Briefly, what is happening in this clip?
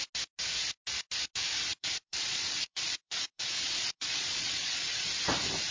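Steady hiss of food sizzling in frying pans on a gas stove.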